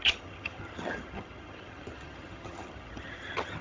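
Stamping supplies handled on a craft desk: one sharp plastic click about a third of a second in, a few softer taps in the next second, then near silence.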